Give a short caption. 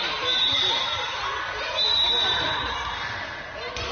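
A handball striking the sports-hall floor.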